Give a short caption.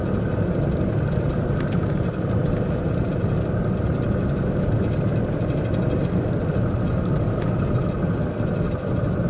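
Steady cab drone of a MAN concrete mixer truck cruising on the open road: diesel engine and tyre noise heard from inside the cab.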